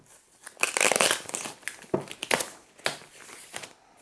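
Protective wrap on a rack-mount cable modem rustling and crinkling as it is handled and worked loose. It comes in irregular bursts, loudest about a second in, after a sharp knock at the very start.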